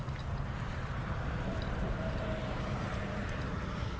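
Highway traffic: a passing vehicle swells toward the middle and eases off near the end, over a steady low rumble.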